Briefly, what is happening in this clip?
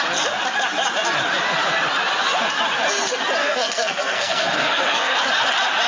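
Studio audience laughing, many voices together, steady and sustained.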